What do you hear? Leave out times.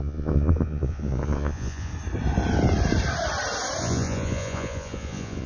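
80 mm electric ducted fan of an FMS Futura RC jet whining as it flies past.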